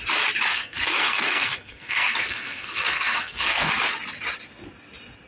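Clear plastic packaging bag crinkling and rustling in short bursts as a folded top is pulled out of it, dying away near the end.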